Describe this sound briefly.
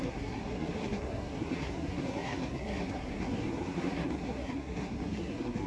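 Rear carriage of a Thai passenger train rolling along the track, with a steady rumble of wheels on rail.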